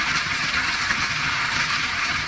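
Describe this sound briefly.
Water gushing steadily into a fish-hatchery holding tank, a continuous rushing splash with no let-up, as fish and water come through a large flexible transfer hose.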